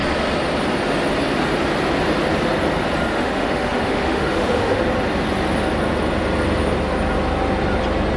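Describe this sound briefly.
Heavy diesel engine of a John Deere 9230 four-wheel-drive tractor running steadily under load.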